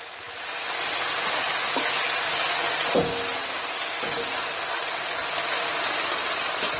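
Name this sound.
frying food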